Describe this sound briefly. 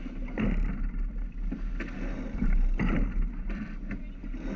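Wind and water noise aboard a J/105 keelboat under sail: wind buffeting the microphone with a low rumble, and a rushing hiss of water along the hull that swells and eases. A few sharp knocks break through now and then.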